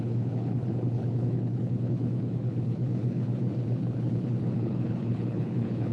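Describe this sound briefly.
Piston engines of propeller transport aircraft running at takeoff power: a steady drone.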